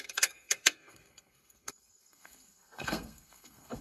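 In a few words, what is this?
hand tools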